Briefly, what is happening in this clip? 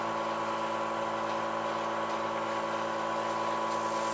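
Small air compressor running with a steady hum, along with the hiss of an airbrush spraying paint.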